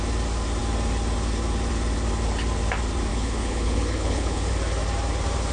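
Honda 2800 portable generator's engine running steadily with an even drone.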